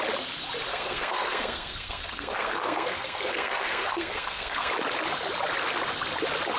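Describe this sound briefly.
Shallow creek water trickling and gurgling over rock.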